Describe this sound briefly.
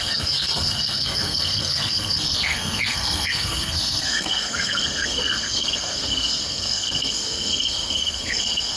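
Insects chirping in high, rapid pulse trains with short gaps, and occasional faint bird calls.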